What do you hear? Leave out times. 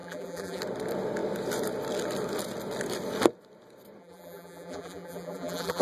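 Close rustling and handling noise with three sharp clicks, from a small tool being worked through the ports of an outboard engine block to probe the piston rings.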